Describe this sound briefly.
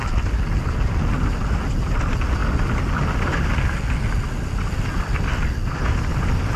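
Wind rushing over the microphone with the rumble and crackle of a Canyon Strive mountain bike's tyres rolling fast over a dirt bike-park trail.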